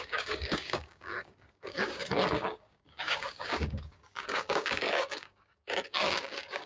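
Inflated latex modelling balloons (260 and 350 sizes) squeaking and rubbing against each other as they are twisted and joined by hand, in irregular bursts with short pauses.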